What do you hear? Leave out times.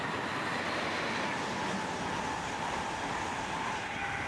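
A steam-hauled train of passenger coaches rolling past as it pulls out of the station, with a steady rumble and the clatter of wheels over rail joints.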